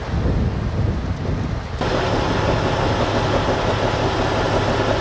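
Low rushing, wind-like rumble, then about two seconds in an abrupt change to a heavy rotator tow truck's diesel engine running steadily with a faint high whine.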